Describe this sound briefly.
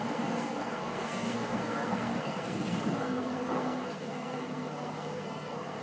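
Diesel engine of a river hire cruiser running steadily at low speed, a constant low hum, as the boat moves past close by.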